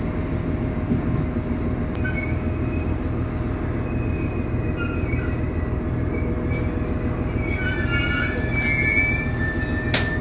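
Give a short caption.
JR East GV-E400 diesel-electric railcar heard from its cab.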